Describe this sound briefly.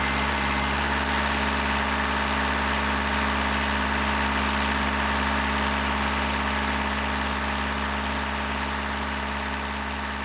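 Hydraulic power unit of a single-ram truck rim crusher running at a steady hum while the ram presses a car tire off its rim.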